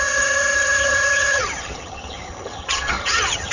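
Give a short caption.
Small electric motor and gearbox driving a cardboard model grader, running with a steady whine.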